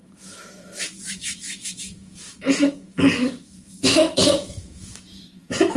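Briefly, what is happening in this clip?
Wrapper of an M-seal epoxy putty pack being torn open and crinkled.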